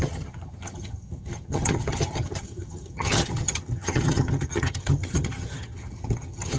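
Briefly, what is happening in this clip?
Wire and corrugated plastic wire loom being worked by hand through a tight opening in fiberglass: irregular rustling and scraping with scattered knocks.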